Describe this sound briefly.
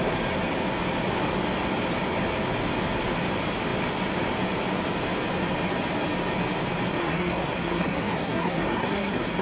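Heavy vertical lathe running: a steady, loud mechanical rumble that does not let up, with a thin steady high whine above it.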